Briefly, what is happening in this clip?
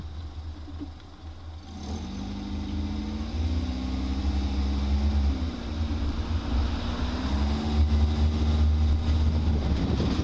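Wind buffeting the microphone on a moving car, under a low road rumble.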